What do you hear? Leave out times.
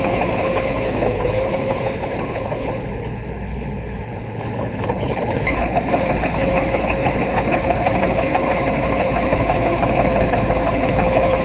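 Diesel engine of small earthmoving machinery running steadily, with a high steady whine over the engine rumble.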